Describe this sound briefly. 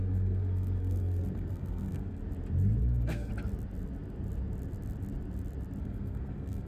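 Toyota Vios race car's engine heard from inside the cabin, running at low speed with a steady low hum.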